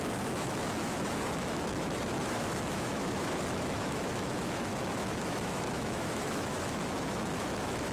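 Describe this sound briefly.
A loud, steady engine drone mixed with rushing noise.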